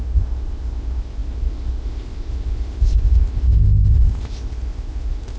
Sound effects > Animals
250830 12h02 Gergueil - Cat in bush
Subject : After finishing recording the bells in Gergueil, I noticed a cat was standing behind me. I decided to record it as it was going into a bush/high grass. Date YMD : 2025 August 30 Around 12h02 Location : Gergueil 21410 Bourgogne-Franche-Comté Côte-d'Or France. Sennheiser MKE600 with stock windcover. P48, no filter. A manfroto monopod was used as a boompole. Weather : A little windy more than the wind-cover could handle. Processing : Trimmed and normalised in Audacity.
single-mic, cat, mke600, sennheiser, 21410, outdoor, France, Gergueil, Cote-dor, pet-door, Hypercardioid, mke-600